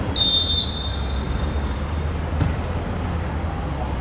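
A referee's whistle gives a short, shrill blast about half a second in to signal a free kick, then fades. About two and a half seconds in there is a dull knock as the ball is struck. A steady low rumble of wind on the microphone runs underneath.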